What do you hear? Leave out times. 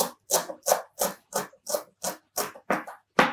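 Kitchen knife chopping fresh parsley and garlic on a cutting board.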